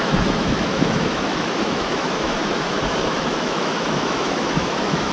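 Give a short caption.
Shallow rocky stream rushing steadily over stones.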